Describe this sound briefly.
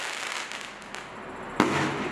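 A 110-shot consumer firework cake firing in quick succession: rapid launch thumps and aerial bursts.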